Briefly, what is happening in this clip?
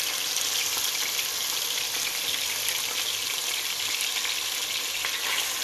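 Chunks of fresh horse meat frying in hot oil in a kazan, a steady dense sizzling and crackling.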